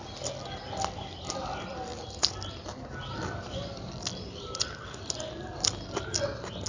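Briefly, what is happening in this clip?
Close-up eating sounds of rice and dal eaten by hand: chewing with many irregular wet mouth clicks and smacks.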